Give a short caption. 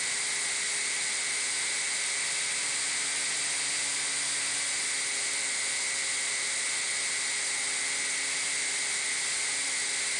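Model airplane's motor and propeller running steadily in flight, heard close up from a camera mounted on the plane: a strong steady high whine over a hiss.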